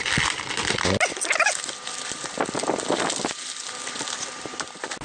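Plastic bubble wrap crinkling and rustling as it is pulled open and unwrapped by hand, with a brief squeaky pitched sound about one and a half seconds in.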